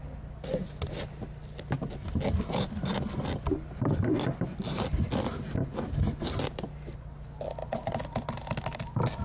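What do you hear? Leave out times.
A large knife cutting into a whole pumpkin on a wooden cutting board: a few separate knocks.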